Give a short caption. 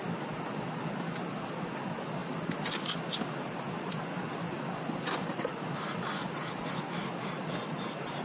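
Steady high-pitched drone of insects.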